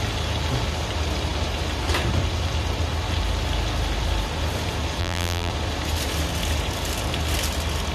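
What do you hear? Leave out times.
Sirloin steak sizzling steadily in a hot frying pan over a low hum.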